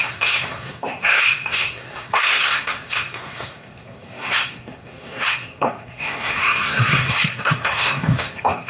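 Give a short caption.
Wide steel drywall trowel scraping joint compound as it rides along two steel corner beads, in a run of irregular scraping strokes, some with a thin ringing tone.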